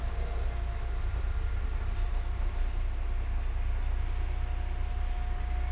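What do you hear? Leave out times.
MAZ-105 articulated city bus running, heard from inside the passenger cabin.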